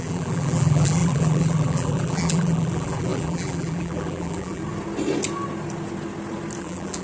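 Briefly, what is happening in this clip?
A person eating rice and curry by hand from a plate: chewing.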